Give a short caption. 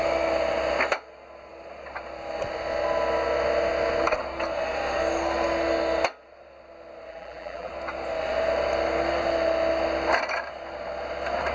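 Komatsu PC138 hydraulic excavator running as it works a rotating grapple attachment, turning and opening and closing it. Its hydraulic whine comes and goes over the engine.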